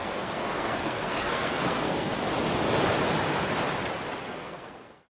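Sea waves washing onto a shore, an even rushing surf noise that swells slightly in the middle, then fades and cuts off to silence near the end.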